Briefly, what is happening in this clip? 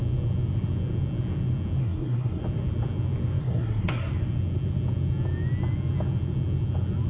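Steady low rumble picked up by an outdoor webcam microphone.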